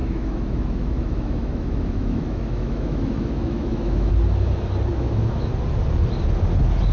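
Car driving, with a steady low rumble of road and wind noise that swells a little about halfway through. A few faint short high chirps sound over it.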